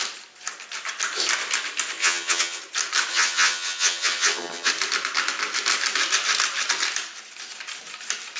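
Small bristle brush sweeping back and forth across a computer keyboard's keys: a rapid run of light scratchy rubbing and key rattles, softer in the last two seconds.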